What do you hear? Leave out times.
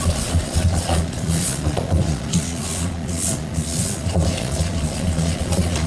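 A utensil stirring thick, lumpy wet cookie mixture in a stainless steel mixing bowl: faint, irregular knocks and scrapes against the bowl.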